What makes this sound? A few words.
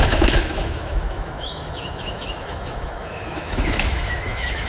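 bird wings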